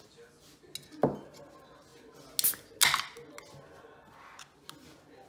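A knock about a second in, then a ring-pull beer can of Sapporo SORACHI 1984 being opened: two sharp cracks with hisses of escaping gas in quick succession, the second the loudest.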